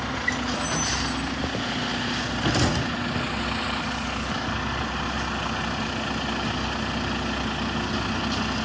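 Automated side-loader recycling truck running steadily at the curb while its arm works the carts, with a short, sharp noise about two and a half seconds in.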